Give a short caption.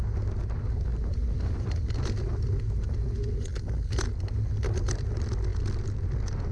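Mountain bike riding fast down a dry, rocky dirt trail, heard from on the bike: a steady low rumble of wind on the microphone and tyres rolling over gravel, with frequent rattles and knocks as the bike hits rocks and bumps.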